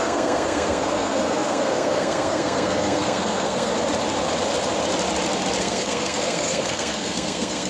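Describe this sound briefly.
Model trains running on metal track, a steady rolling noise of wheels on rails with their motors.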